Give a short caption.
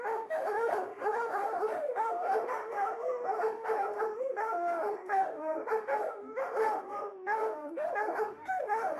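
Several dogs, including a German Shepherd and an Australian Shepherd, howling and yipping together in a long chorus.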